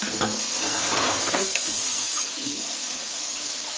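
Water running steadily from a kitchen sink tap, an even hiss, with a few light clinks in the first two seconds.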